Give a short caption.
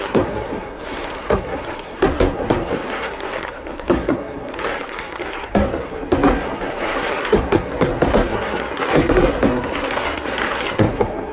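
Fireworks display.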